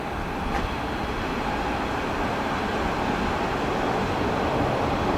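A Hanshin 5500 series electric train approaching from a distance: a steady low rumble of running noise that slowly grows louder, with a single faint click about half a second in.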